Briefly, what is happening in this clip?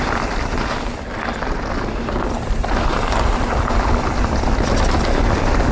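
Mountain bike riding fast down a rocky dirt trail: tyres crunching and clattering over rocks and gravel, with many small knocks and rattles from the bike and a low wind rumble on the microphone.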